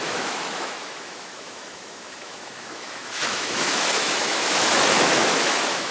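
Ocean waves washing in. A louder surge of surf builds from about halfway, then fades near the end.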